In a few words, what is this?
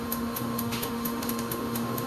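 ticking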